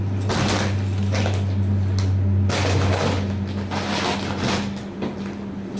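Rustling and handling of sari cloth in irregular bursts as the saris are put down and picked up from a pile, over a steady low hum.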